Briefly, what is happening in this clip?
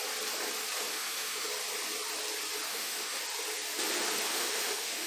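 Water running from a wall tap and splashing into a plastic mug and a bucket below.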